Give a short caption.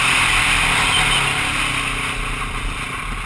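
Single-cylinder engine of a BMW G450X dirt bike under way, with heavy wind rush on the microphone. The engine revs up and down several times.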